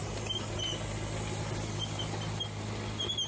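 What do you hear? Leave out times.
Kubota KX36-2 mini excavator's diesel engine running under hydraulic load as the machine works its boom and bucket and tracks about.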